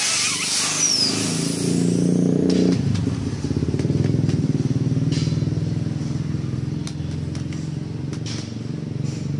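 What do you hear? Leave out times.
A motorcycle engine runs nearby with a steady low drone that slowly fades.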